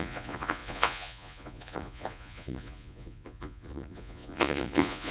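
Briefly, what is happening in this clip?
Power window regulator and motor assembly being worked into a Chevrolet Silverado door shell by hand: irregular clicks, knocks and metal clanks.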